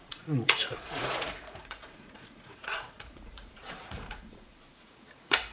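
Handling sounds at a table: plastic golf discs and metal measuring tools being picked up and set down, with scattered light clicks and rustles and one sharper click near the end. A few faint murmured words come in between.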